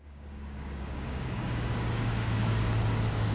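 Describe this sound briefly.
Cessna A152 Aerobat's four-cylinder Lycoming engine and propeller droning steadily, heard inside the cabin.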